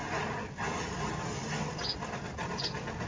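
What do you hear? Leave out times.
Matchsticks standing in a row catching fire one after another: a steady crackling hiss of burning matches, with several short flaring hisses as fresh match heads ignite.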